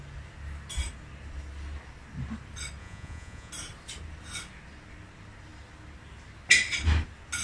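Spoon and fork clinking against a plate while eating: a handful of separate clinks, the loudest a quick cluster near the end.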